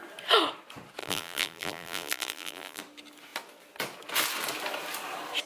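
Rustling and knocks from a handheld camera carried in a hurry. About three and a half seconds in comes roughly a second of hissing from a saucepan of water boiling on an electric glass-top stove, a pan left on the heat and forgotten.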